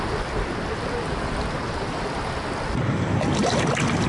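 Steady wind and river-water noise on the microphone. After a cut about three seconds in, a few close splashes and drips in the water at the surface.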